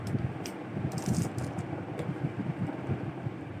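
Plastic toy cutlery and dishes being handled, giving a few scattered light clicks and clatters, over low rumbling handling noise on the microphone.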